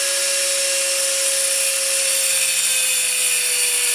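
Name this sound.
angle grinder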